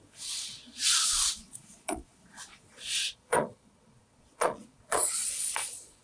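Pen tapping and rubbing on an interactive smart-board screen: a few sharp taps, the loudest about three and four and a half seconds in, with soft brushing noises in between.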